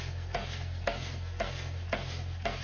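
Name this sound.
beating blows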